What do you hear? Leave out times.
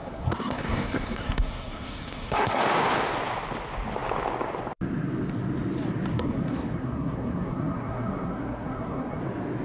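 Fireworks going off.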